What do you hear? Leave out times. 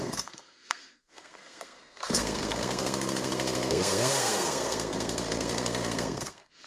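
Craftsman 36cc Poulan-built two-stroke chainsaw engine running off the wood, revved up and down in a series of rising and falling blips.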